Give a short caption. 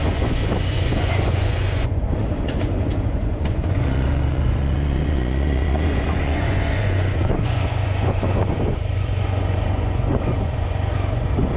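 Steady, loud wind rumble on the microphone and road noise while riding a small motorcycle along a city street.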